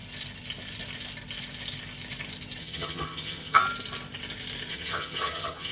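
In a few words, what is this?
frying oil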